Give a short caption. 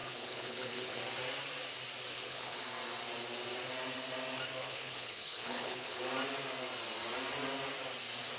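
LaTrax Alias quadcopter's electric motors and propellers whining in flight.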